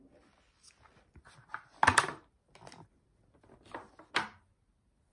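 A pen scribbling and scratching on a sheet of paper, with the paper rustling, in short irregular strokes; the loudest strokes come about one and a half seconds in and again about four seconds in.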